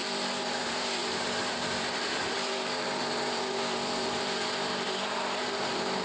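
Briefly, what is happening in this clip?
Pressure washer running steadily: a constant motor-and-pump hum with several fixed tones under a loud, even hiss of water spray.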